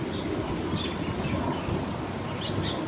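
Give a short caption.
Many small birds chirping over a steady low background rumble.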